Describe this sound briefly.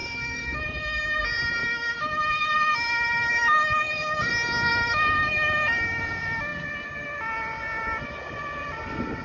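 Emergency vehicle's two-tone siren (German Martinshorn), alternating steadily between a high and a low note and growing louder as the vehicle approaches, over road and engine noise.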